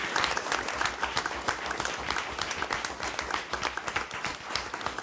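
Audience applauding, many hands clapping together, tapering off toward the end.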